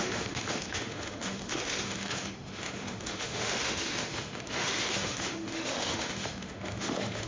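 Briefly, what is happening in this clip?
Plastic bag crinkling and rustling in irregular handfuls as it is pulled off a robot vacuum.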